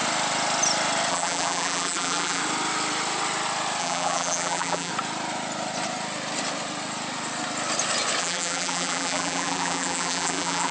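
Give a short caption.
John Deere riding lawn mower's engine running steadily as the mower drives across grass towing a person on a board, its sound swelling and easing slowly as it moves.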